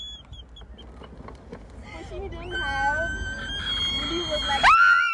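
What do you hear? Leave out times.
A woman's high-pitched squeals of delight.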